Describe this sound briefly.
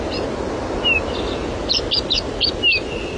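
Small songbird chirping.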